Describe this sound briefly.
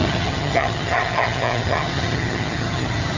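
A dog barking and yipping in short calls.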